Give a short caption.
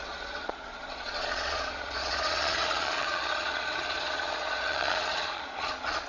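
Zetor 7245 tractor's four-cylinder diesel engine working under load while skidding timber.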